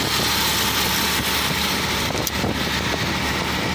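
Steady road and engine noise from a vehicle driving along a city road.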